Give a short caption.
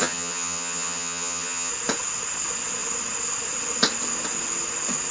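OO gauge model train running slowly along the track, quiet.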